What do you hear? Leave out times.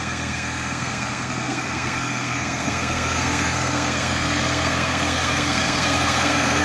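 Tractor engine running steadily while it pulls a small round hay baler through the field.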